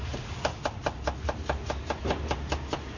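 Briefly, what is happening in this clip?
A cleaver striking a thick round wooden chopping block as it slices a cucumber.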